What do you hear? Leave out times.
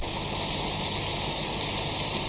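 Pieces of beef fat frying in a black iron pan over a gas flame, a steady sizzle as the fat renders out into the pan.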